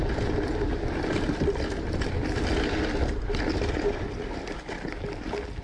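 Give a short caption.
Continuous rumble and crunch of tyres rolling over a rough track, mixed with wind buffeting the microphone, with scattered small clicks and rattles.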